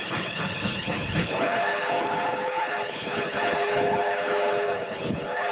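Steam whistle of Victorian Railways A2 class 4-6-0 locomotive 986 sounding three blasts, two long and a short last one, over the rumble of the moving train.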